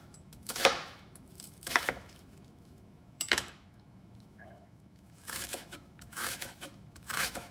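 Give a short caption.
Chef's knife dicing a red onion on a wooden cutting board.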